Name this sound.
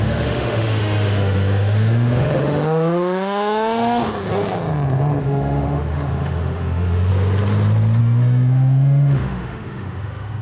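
car engine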